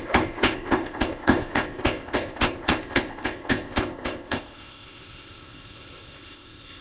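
Motor-driven tire-style power hammer striking a glowing billet in a rapid, even run of about four blows a second, setting the first forge weld of a layered 15N20 and 1084 Damascus billet. The blows stop about four and a half seconds in and a steady mechanical running sound continues.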